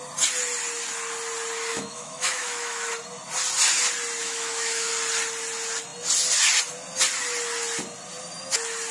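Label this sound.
vacuum cleaner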